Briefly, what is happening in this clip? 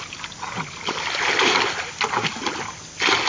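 Irregular splashing and sloshing in shallow muddy water as people wade through it and scoop with their hands.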